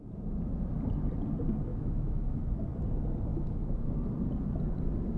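Steady low hum and gurgle of a reef aquarium's pumps and circulating water, fading in at the very start and then holding even.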